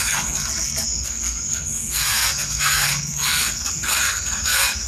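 Short dry rubbing strokes on a glider's tail boom tube being worked by hand, a few a second from about two seconds in. A steady high trill runs underneath.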